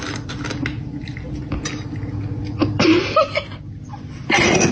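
A cat pawing and knocking at a metal food bowl on a hard floor: scraping and clinking, with louder clattering about three seconds in and again near the end.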